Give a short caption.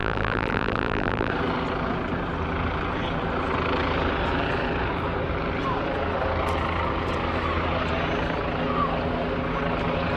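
Helicopter hovering overhead, a steady drone that holds level throughout, with voices of people on the street under it.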